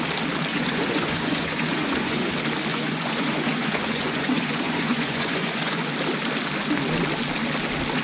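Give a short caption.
Shallow creek water running over flat rock ledges and spilling through a small cascade, a steady rush.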